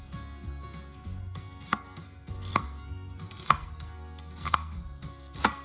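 Kitchen knife chopping a red onion into wedges on a wooden board: five sharp cuts about a second apart, each ending with the blade knocking the board.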